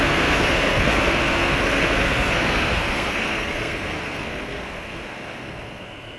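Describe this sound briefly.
Wind rushing over the microphone of a scooter at high speed, with the scooter's engine drone faintly underneath. The rush grows louder as the scooter accelerates toward 100 km/h, holds.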